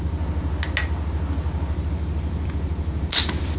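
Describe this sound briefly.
A cat at play with a wand toy on a wooden floor.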